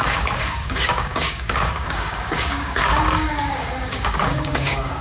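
Wooden spatula scraping and tapping against a nonstick frying pan, stirring chopped garlic and spring onion in hot oil over a light sizzle. The clicks come irregularly, with the sharpest about three seconds in.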